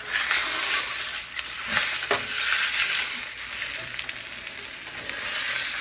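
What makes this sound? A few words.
frying eggs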